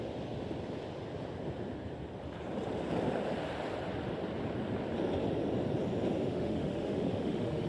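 Sea surf breaking and washing up a pebble shore, a steady rushing that swells louder about two and a half seconds in as a wave comes in.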